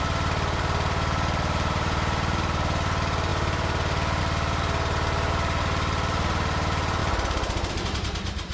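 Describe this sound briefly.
A Troy-Bilt Pony riding mower's OHV engine idles steadily.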